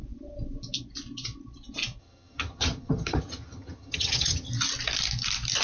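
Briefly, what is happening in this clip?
Foil wrapper of a Topps Chrome jumbo card pack crinkling and tearing as it is pulled open by hand. A few light clicks of cards being handled come first.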